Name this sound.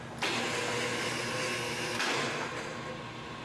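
rebar bender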